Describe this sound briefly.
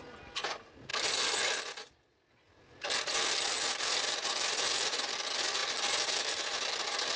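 Heavy impact wrench hammering on an excavator track shoe bolt nut, a fast metallic rattle.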